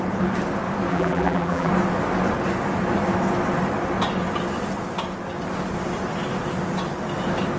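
Sliced shallots and garlic sizzling in oil in a large steel wok, with a metal ladle stirring and clinking against the pan a few times. A steady kitchen hum runs underneath.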